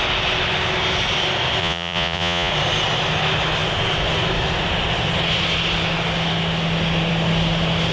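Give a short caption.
Jet airliner engines running steadily on approach to land, with strong wind buffeting the microphone.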